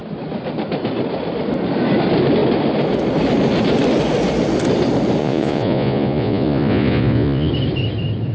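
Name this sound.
train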